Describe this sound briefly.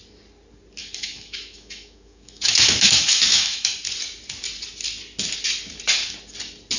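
Claws and paws of a cat and a dog clicking and scrabbling on a hard wood-look floor as they scuffle.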